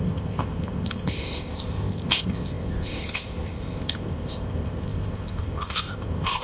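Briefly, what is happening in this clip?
Close-miked eating sounds from a person eating rice and vegetable curry: wet chewing and mouth smacks with sharp clicks of a metal spoon against the dish.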